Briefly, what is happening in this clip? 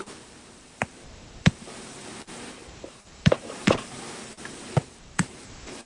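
Light, irregular clicks and taps of a phone being handled close to its microphone, about a dozen in all.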